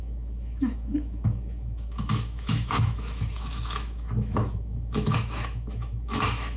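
Kitchen knives cutting onion and cucumber on wooden chopping boards: irregular chops and taps of the blades on the wood, starting about half a second in.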